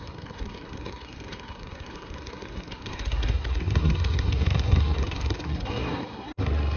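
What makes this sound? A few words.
vehicle engine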